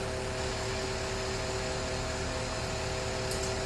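Crane's engine running steadily while it holds a suspended load: a constant hum with a few fixed tones over a hiss.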